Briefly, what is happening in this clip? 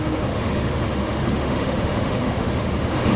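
Bus interior near the rear-mounted Caterpillar C13 ACERT diesel engine of a NABI 40-SFW transit bus, running steadily.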